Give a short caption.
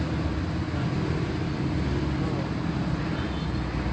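Steady low rumble of a motor vehicle engine running in the background.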